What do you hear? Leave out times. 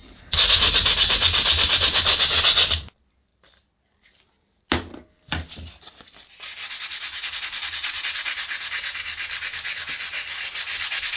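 A metal file rasping in quick, even strokes on a small cast-iron part of a Stanley 75 bullnose plane.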